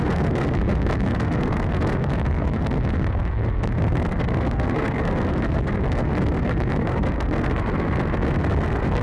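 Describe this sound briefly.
Honda VFR800F's V4 engine running steadily at road speed, under heavy wind rush on the onboard camera's microphone.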